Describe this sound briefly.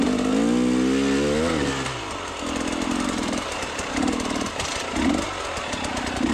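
Dirt bike engine revved up and down over and over in short rises and falls as the bike picks its way over a rocky trail.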